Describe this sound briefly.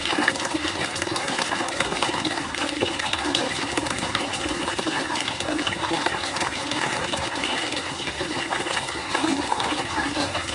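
Kitchen tap running steadily into a plastic basin in a steel sink, with splashing as hands wash in the stream.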